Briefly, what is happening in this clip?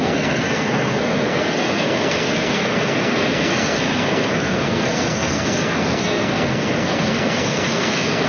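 Double-stack intermodal container cars rolling past: a loud, steady rumble of steel wheels on the rails, with brief high-pitched wheel squeals now and then.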